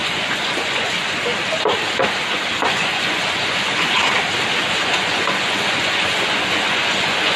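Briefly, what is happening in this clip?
Steady rain, an even hiss throughout.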